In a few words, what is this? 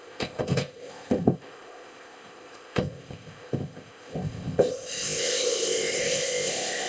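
circular saw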